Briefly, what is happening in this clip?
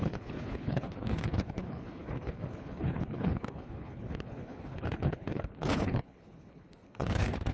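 Storm wind buffeting the microphone in heavy, irregular gusts over a steady rush of wind and sea.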